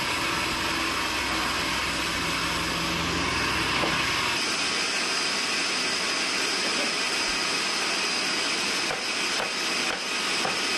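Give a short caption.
Large band sawmill running, its blade cutting lengthwise through a big log with a steady, hissing saw noise.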